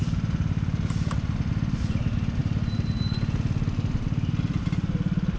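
Tuned Vespa Matic racing scooter engine running at a steady, fast-pulsing idle.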